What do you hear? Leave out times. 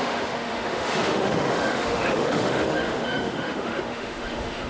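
Ocean surf.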